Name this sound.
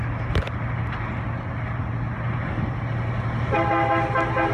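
train horn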